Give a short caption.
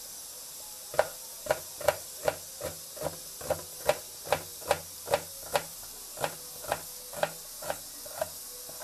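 Kitchen knife chopping a red onion on a plastic cutting board.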